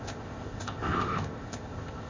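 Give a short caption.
Computer keyboard keys pressed in irregular single clicks.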